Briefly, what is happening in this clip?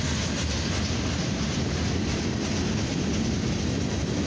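Freight cars of a long CSX coil train rolling past close by: a steady rumble and clatter of steel wheels on the rails.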